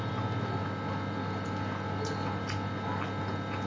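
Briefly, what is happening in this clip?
Steady electrical appliance hum made of several fixed tones, with scattered soft clicks and smacks from eating with the fingers and chewing.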